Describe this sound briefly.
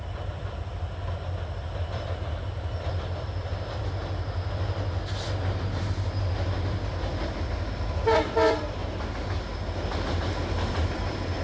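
Indian Railways diesel-electric locomotive hauling a passenger train across a steel truss bridge.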